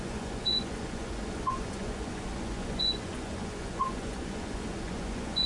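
Canon EOS M mirrorless camera beeping as its autofocus locks: three short high beeps, each followed about a second later by a shorter, lower blip.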